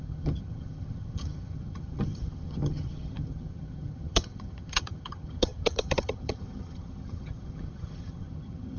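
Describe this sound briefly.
Inside a car's cabin, rolling slowly: a steady low engine rumble.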